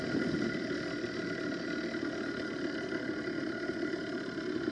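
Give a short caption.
Wildcat PK80 80cc two-stroke engine of a motorized bicycle running under way, with rushing wind and road noise. It runs steadily.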